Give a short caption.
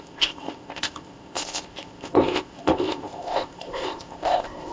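Close-miked eating of ramen and fried pork: biting and chewing with crunchy bites and many small clicks of chopsticks on the dishes.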